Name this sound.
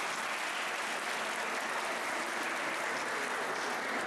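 applause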